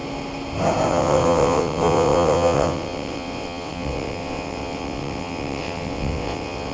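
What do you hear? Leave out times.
A 1985 Bridgeport Interact 516 vertical machining center running with its spindle turning, giving a steady machine hum.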